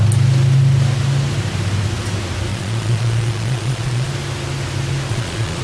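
A low, steady hum that fades over the first couple of seconds and then holds faintly.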